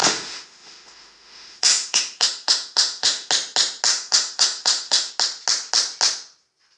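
A run of about sixteen quick, evenly spaced taps on a handheld phone's screen, roughly four a second, stopping abruptly after a few seconds, with a single tap just before the run.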